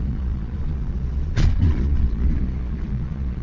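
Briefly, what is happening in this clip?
Steady low road rumble of a moving car, heard from inside as it drives in traffic.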